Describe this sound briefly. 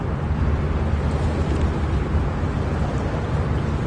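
Steady seaside ambience on a pebble beach: a low rumble under a soft hiss, from wind and small waves at the shore.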